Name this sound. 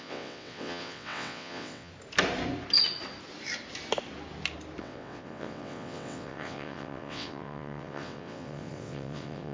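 door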